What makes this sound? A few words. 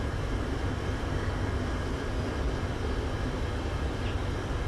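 ship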